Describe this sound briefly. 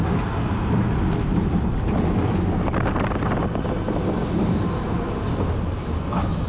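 Shredder roller coaster car running along its steel track: a loud, continuous rumble of the wheels on the rails, with rushing air buffeting the microphone.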